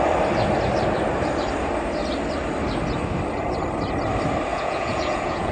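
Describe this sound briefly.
Bombardier CRJ1000 airliner's twin rear-mounted turbofans at takeoff power as it climbs away: a steady rushing jet roar, with short high chirps over it.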